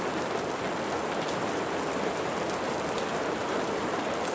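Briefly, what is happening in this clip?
Steady rain: an even hiss with the fine patter of many individual drops.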